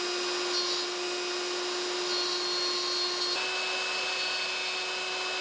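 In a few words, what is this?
rotary tool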